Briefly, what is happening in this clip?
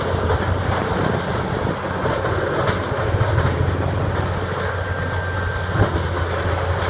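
Terex TBG640 horizontal grinder running under load, its engine a steady low drone beneath the dense crunching and cracking of stumps and logs being ground.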